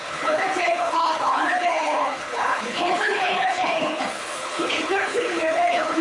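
Indistinct conversation of several people, with a steady whirring hum underneath.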